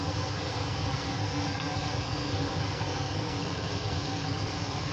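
Steady mechanical whir with a low hum, like a fan running in the kitchen.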